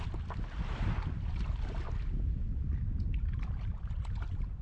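Wind rumbling on the microphone over water sloshing as mud mussels are rinsed in shallow water, with scattered light clicks in the second half.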